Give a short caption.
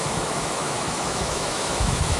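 Waterfall rushing, a steady, even roar of falling water.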